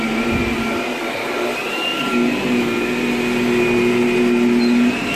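Vacuum cleaner running steadily with a high motor whine as its floor head is pushed over a shaggy rug and onto a hard floor; the whine shifts slightly in pitch a couple of times.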